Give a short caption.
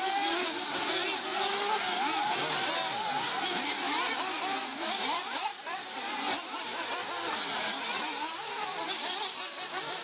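Several 1:8 scale nitro RC buggy engines racing at once. Their high-pitched buzzing overlaps and keeps rising and falling in pitch as the cars accelerate and brake around the track.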